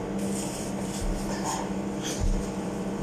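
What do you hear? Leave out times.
Steady electrical hum of a kitchen appliance.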